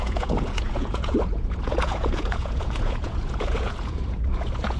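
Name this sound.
fish splashing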